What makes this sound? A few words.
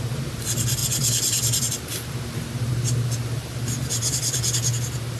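marker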